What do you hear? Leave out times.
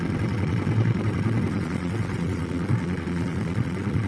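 Paddy thresher's spinning wire-loop drum running steadily as sheaves of rice are held against it to strip the grain: a continuous mechanical hum.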